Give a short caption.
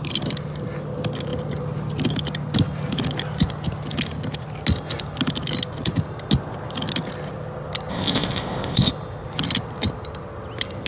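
Irregular metallic clicks and clinks of a wrench working the clamp that joins a bare copper grounding wire to a ground rod.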